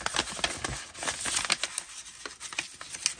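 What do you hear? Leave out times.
A folded paper instruction sheet rustling and crinkling as it is unfolded by hand, with many small crackles throughout.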